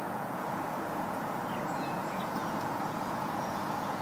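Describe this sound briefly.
Steady outdoor background noise, with faint, scattered bird chirps at a few points.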